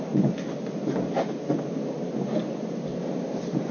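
Small tin cans handled on a tabletop: a soft knock about a third of a second in, then a few faint clicks and handling noises.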